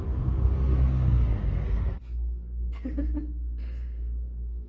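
Loud rushing outdoor noise with a heavy low rumble that cuts off abruptly about one and a half seconds in, giving way to a steady low hum inside a moving cable-car gondola, with a few brief faint knocks and a short sound around a second later.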